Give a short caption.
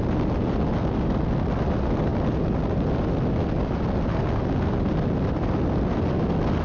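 Steady wind and road roar buffeting a vehicle-mounted camera at highway speed beside semi trucks, heavy in the low end.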